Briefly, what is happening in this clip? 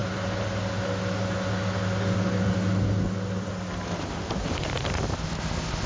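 Motorboat engine running steadily at cruising speed, a constant low hum, with wind and water rushing past the moving hull.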